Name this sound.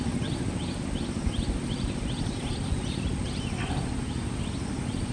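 outdoor ambience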